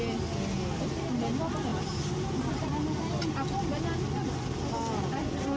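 Crowded eatery chatter: several people talking at once in the background, no single voice standing out, over a steady low hum.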